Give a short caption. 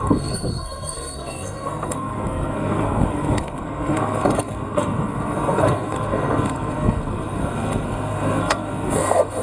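John Deere tracked forestry processor working: the diesel engine runs steadily under load while the processor head grips and strips pine stems among the slash. Wood cracks and snaps throughout.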